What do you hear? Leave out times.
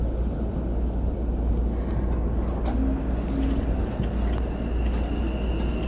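Keikyu N1000 series electric train standing at the platform, a steady low rumble broken by a few sharp clicks.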